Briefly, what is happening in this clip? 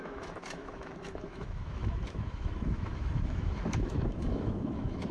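Lectric electric bike being ridden over a dirt trail and the planks of a wooden footbridge: tyre rolling noise with scattered knocks and rattles, and wind rumbling on the microphone.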